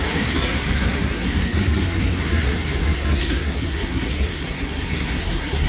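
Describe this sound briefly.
Long freight train, mostly loaded tank cars, rolling past at close range: a steady, continuous noise of steel wheels running on the rails.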